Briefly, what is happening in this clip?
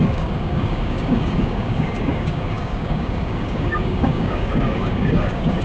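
Scania P360 dump truck driving, with a steady low diesel engine rumble and road noise. Scattered short knocks and rattles run throughout.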